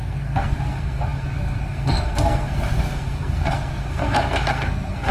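Tracked excavator's diesel engine running with a steady low hum, while its demolition grapple works the brick wall, giving several separate clatters and scrapes of rubble.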